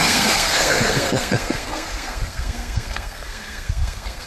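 A dog plunging into lake water after ducks: a big splash and churning water at the start that fades over about two seconds, with the ducks beating up off the water, then quieter splashing as the dog swims.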